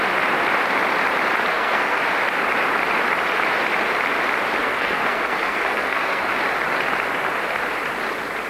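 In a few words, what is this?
applause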